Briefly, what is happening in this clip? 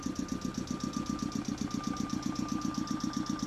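Fast, even chugging from a Choshi Electric Railway train's machinery, with a thin steady whine above it. The chugging grows louder.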